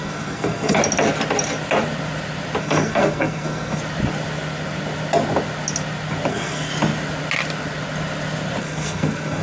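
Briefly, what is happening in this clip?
Scattered clunks, knocks and scrapes of metal parts as an Audi A4 B8's old engine mount is worked loose and lowered out by hand, over a steady low hum.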